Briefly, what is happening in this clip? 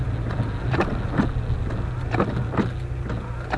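Car driving, heard from inside the cabin: a steady low engine and road rumble with scattered sharp ticks.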